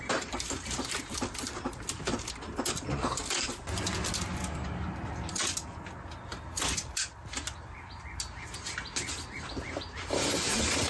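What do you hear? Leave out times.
Unpacking a window air conditioner from its box: irregular knocks and scrapes of styrofoam and cardboard packing.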